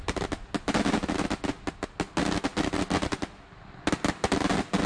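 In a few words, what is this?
fireworks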